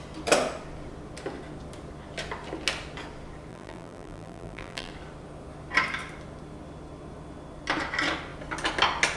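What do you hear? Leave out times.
Metal cutlery and kitchen utensils knocking and clinking against the wooden compartments of a drawer organizer and against each other as they are picked up and set down. Scattered single knocks.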